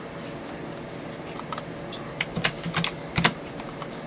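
Computer keyboard keys clicking: a quick run of about half a dozen keystrokes from about one and a half seconds in, the last ones the loudest, over a faint steady room hum.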